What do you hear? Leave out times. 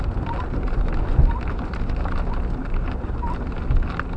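Hail and rain drumming on a car's windshield and body, heard from inside the cabin, as a dense patter of small hits over the low rumble of the car driving through slush and water.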